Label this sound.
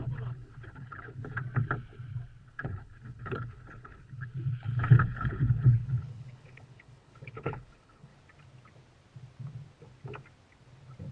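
boat motor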